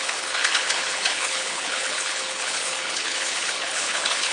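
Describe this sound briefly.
Steady hiss of background noise, with scattered light clicks and knocks and a faint steady tone.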